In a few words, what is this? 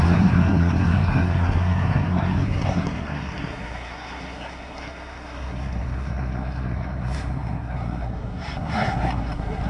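truck engine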